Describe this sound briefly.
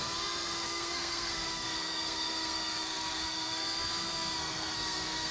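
Geprc Cinelog 35 FPV drone's brushless motors and propellers whining steadily in forward flight, heard close up from the onboard camera.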